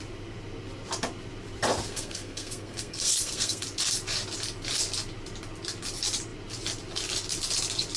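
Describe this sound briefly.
Plastic shrink-wrap and foil trading-card packs crinkling and rustling as a hockey card box is unwrapped and its packs are handled, with irregular taps and knocks of cardboard over a steady low hum.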